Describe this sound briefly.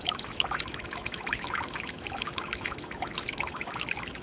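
Water steadily trickling and splashing in a running stone birdbath fountain, with the bubbler stirring the basin's surface.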